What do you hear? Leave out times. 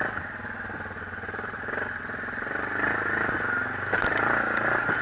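ATV engine running at low speed as the quad crawls over rocks and through mud, with small rises and falls in engine speed.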